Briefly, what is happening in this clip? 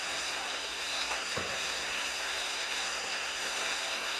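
Electric 1:8-scale off-road RC buggies racing on a dirt track: a steady hiss of motor and drivetrain noise with several high-pitched whining tones held throughout.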